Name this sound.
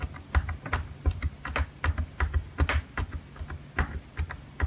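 plastic parts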